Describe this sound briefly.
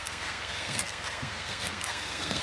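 Small Scandi-ground neck knife shaving curls down a wooden stick to make a feather stick.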